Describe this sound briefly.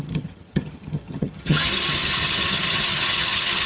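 Electric driver whirring in several short runs.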